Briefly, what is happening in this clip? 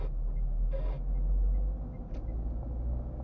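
Car driving through town heard from inside the cabin: a steady low rumble of engine and tyres, with a few short bumps from the road surface.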